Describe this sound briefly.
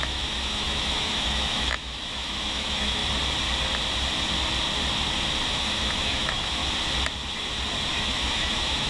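Loud, steady rush of air in a vertical indoor-skydiving wind tunnel's flight chamber.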